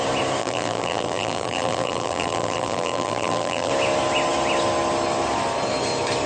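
Automatic tissue paper packing machinery running: a steady mechanical hum with a regular light ticking, about three ticks a second, that stops about two-thirds of the way through.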